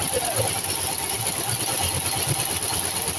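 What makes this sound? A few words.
sewing machine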